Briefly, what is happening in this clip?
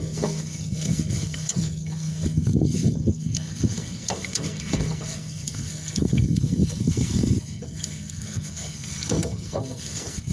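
Hand pop rivet gun squeezed over and over, its handles clicking and creaking as it draws a rivet into an aluminum strip on a steel trailer wall.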